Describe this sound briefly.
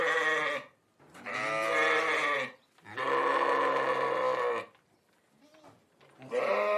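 Sheep bleating.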